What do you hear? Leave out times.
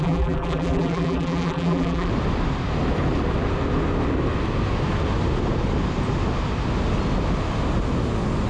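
City road traffic heard from a moving motorbike: a steady mix of engines and tyres, mostly low rumble, with no single event standing out.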